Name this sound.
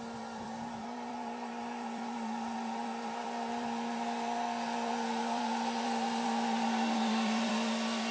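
tractor engine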